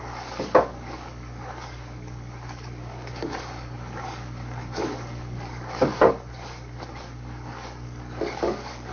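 A grain grinder being handled: a few irregular knocks and clunks, the loudest at about half a second in and a double knock past the middle, over a steady low hum.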